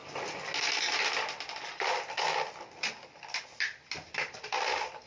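Plastic toy dump trucks being handled and knocked together on a wooden floor: an irregular string of clattering clicks and knocks, the loudest about half a second in.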